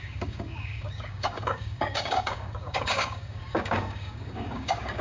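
Metal ladle, strainer and utensils clinking and knocking against a stainless steel soup pot and bowls: a string of sharp clinks with short ringing, more of them in the second half, over a steady low hum.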